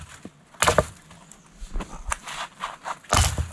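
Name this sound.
axe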